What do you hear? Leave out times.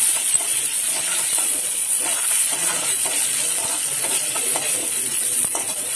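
Hot coconut oil sizzling steadily in a steel kadai as mustard seeds and dals fry for a tempering, with small crackles throughout.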